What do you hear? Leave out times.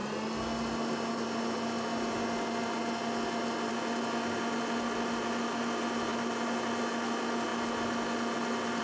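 Electric stand mixer whisking egg whites.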